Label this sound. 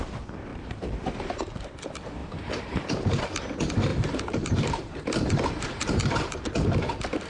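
scooter engine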